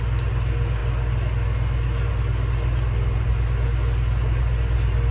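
Steady low hum with a faint hiss: background room noise, with no distinct sound from the eyeliner being applied.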